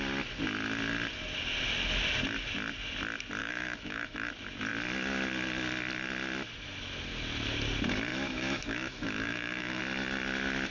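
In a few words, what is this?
quad engine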